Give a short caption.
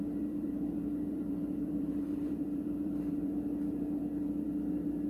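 A steady, unchanging hum with one constant tone over faint hiss.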